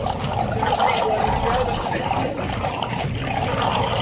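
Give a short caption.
Running, trickling water over a low, steady rumble.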